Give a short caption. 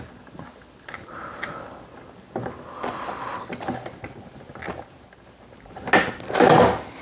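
Hands working insulated wires and plastic twist-on wire connectors inside a plastic electrical box.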